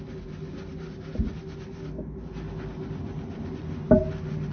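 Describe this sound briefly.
Hands scrubbing and squishing shampoo lather through wet hair, a soft rubbing over a steady low hum.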